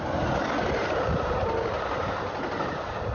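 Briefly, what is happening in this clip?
Metra bilevel commuter train, cab car leading, passing close at speed.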